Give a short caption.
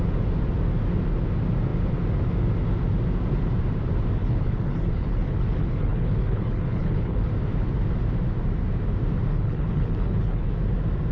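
Cabin noise of a 2014 Opel Astra J GTC with its 1.6-litre turbocharged four-cylinder at around 200 km/h: a steady, loud roar of wind and road noise with the engine running underneath.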